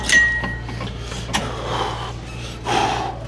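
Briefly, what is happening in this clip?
Gym weights clanking during a set.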